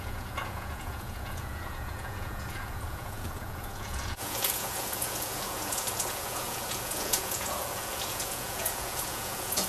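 Batter-coated cauliflower florets frying in hot oil in a pan. At first there is only a faint sizzle over a low hum; about four seconds in it changes abruptly to a fuller, steady sizzle with many small pops as the pan full of florets fries.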